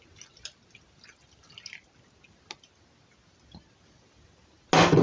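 Cooked penne sliding out of a stainless steel pot and dropping onto a glass dish of sauce: faint, scattered soft wet plops and ticks, then a loud sudden sound about five seconds in.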